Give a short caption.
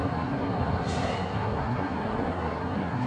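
Diesel-electric road-switcher locomotive, Union Pacific 1997, running as it rolls slowly through the yard, a steady engine drone with a few light clicks.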